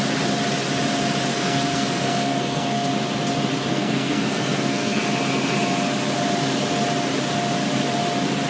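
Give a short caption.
Cotton gin machinery running steadily: a constant noise of fans and motors with a steady whine held throughout.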